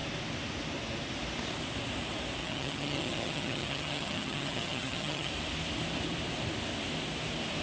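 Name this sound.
tram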